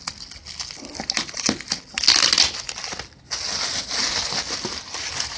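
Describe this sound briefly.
Clear plastic shrink wrap being torn and peeled off a camera box, crinkling and crackling irregularly.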